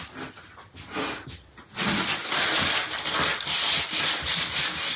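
Hands rubbing and smoothing a sticky silk-screen stencil transfer onto a small board: a scratchy rubbing noise that starts about two seconds in and goes on unevenly, after a few faint taps.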